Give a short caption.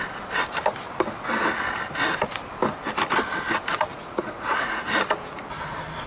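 A knife shaving strips off a wooden blank clamped in a shaving horse, stroke after stroke.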